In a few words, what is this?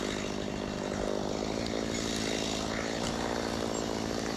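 chainsaw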